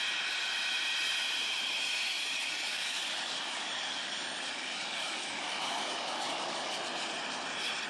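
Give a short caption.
English Electric Lightning T5's twin Rolls-Royce Avon turbojets running as the jet taxis along the runway.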